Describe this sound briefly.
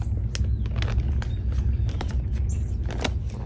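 Scattered light clicks and taps from handling wooden boards and a tape measure, with a few faint high chirps, over a steady low rumble.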